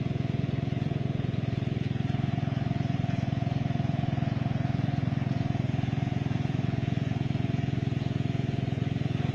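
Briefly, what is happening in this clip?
A small engine-driven water pump running steadily at constant speed, with an even hiss of water spraying from perforated irrigation hoses.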